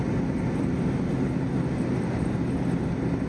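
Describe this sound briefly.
Plow truck's engine running in a steady drone with road and tyre noise, heard from inside the cab while driving.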